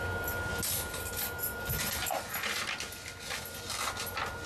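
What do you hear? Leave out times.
Paper and a manila envelope being handled.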